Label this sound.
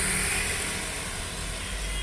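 vehicle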